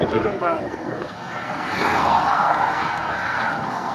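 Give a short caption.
Wind rushing over a handlebar-mounted camera microphone on a moving bicycle.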